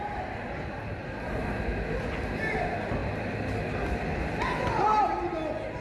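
Indistinct voices and murmur echoing in a large gymnasium hall, with one raised voice calling out about five seconds in.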